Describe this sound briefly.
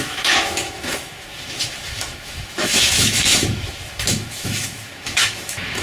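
Plastic vacuum hoses and a cyclone dust-separator bucket being handled and fitted together: scattered knocks and clicks.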